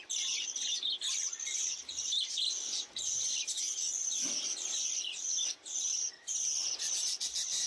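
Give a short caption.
A flock of budgerigars chattering nonstop, a dense mass of high chirps and warbles.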